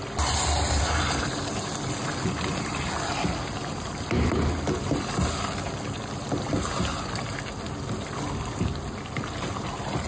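Thick tomato sauce with prawns, fish and sausage simmering in a stainless steel pot and being stirred with a wooden spoon: wet stirring and bubbling sounds with scattered small clicks, and one sharp knock about four and a half seconds in.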